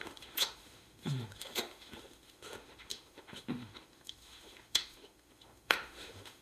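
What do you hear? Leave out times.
Close-miked eating sounds: wet smacking, slurping and chewing of sauce-covered corn on the cob and seafood, with many sharp mouth clicks spread throughout.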